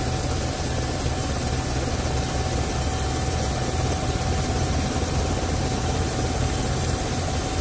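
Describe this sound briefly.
Helicopter engine and rotor noise heard from inside the cabin.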